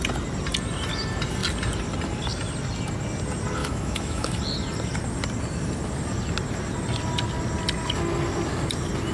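Steady low outdoor rumble with scattered small clicks and crunches of people chewing raw guava bhorta.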